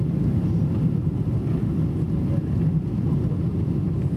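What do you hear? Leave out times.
Steady low roar of engines and rushing air inside the cabin of a Boeing 777 on final approach with flaps extended.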